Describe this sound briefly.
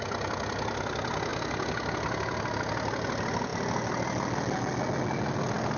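Colas Rail Class 37 diesel locomotives pulling away under full power, their English Electric V12 engines running hard.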